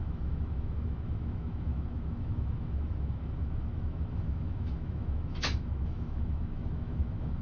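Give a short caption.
Forchbahn electric train running, heard from the driver's cab: a steady low rumble with a few sharp clicks.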